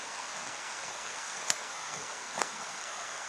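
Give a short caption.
Steady, even rush of a river's running water.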